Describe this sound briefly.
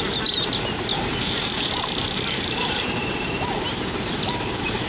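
A steady high insect drone carries on throughout.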